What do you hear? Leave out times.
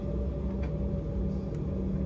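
Cabin of an Embraer E190 jet taxiing: a steady low rumble from its General Electric CF34 engines at taxi power and the rolling wheels.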